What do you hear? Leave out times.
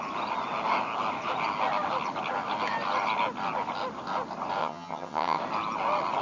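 Flamingos honking and chattering: a dense, continuous chorus of overlapping goose-like calls, as from a flock.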